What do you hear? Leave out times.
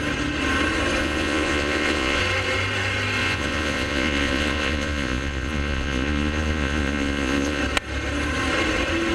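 Pro Late Model race car engine running hard at racing speed over a heavy low rumble.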